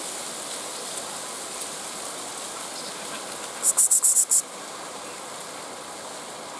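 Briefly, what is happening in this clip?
Steady outdoor background hiss.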